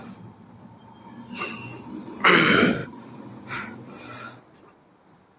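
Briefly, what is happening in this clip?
A man's hard, forced breathing while pressing weight on an incline chest press machine.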